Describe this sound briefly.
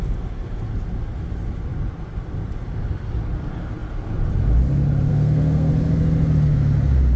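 Dodge Ram's Cummins turbodiesel with a straight-pipe exhaust droning steadily from inside the cab while cruising, over tyre and road noise.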